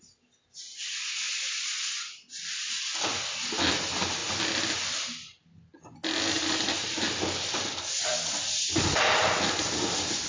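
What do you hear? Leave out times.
Scraping and rubbing of wet plaster of Paris, a steel trowel and hands working the plaster, in several rough stretches broken by short pauses.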